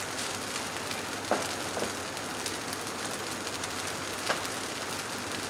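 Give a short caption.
Fried rice sizzling in a steel wok over a gas burner as it is heated through: a steady hiss with scattered pops and crackles.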